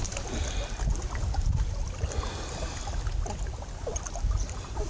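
Small waves lapping faintly against a rocky shore, with a few soft knocks.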